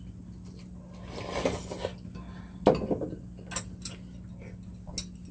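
Metal spoon and chopsticks clinking against ceramic bowls while eating: a dull knock about two and a half seconds in, then four sharp clinks in two pairs. A short soft noise comes about one and a half seconds in.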